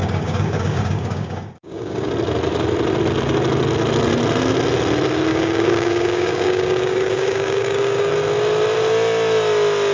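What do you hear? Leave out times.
Big-block V8 pulling truck at full throttle dragging a weight-transfer sled.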